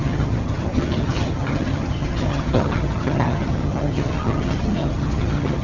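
Footsteps and shuffling of a group of people walking through a stone passageway, with irregular scuffs and taps over a steady low rumble.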